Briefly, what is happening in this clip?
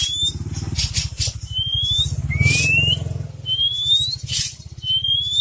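Caged oriental magpie-robin (kacer poci) singing continuously.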